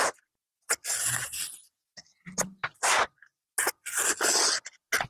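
Scissors snipping through vinyl upholstery material and the cut strip scraping and rustling as it is pulled along, about a dozen short, sharp sounds with brief gaps between them.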